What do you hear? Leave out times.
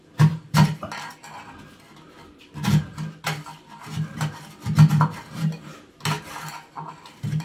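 A metal rod scraping and knocking inside a clogged bathroom floor drain, raking out hair and limescale.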